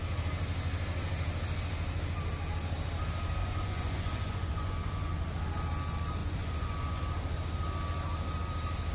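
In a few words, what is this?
construction machinery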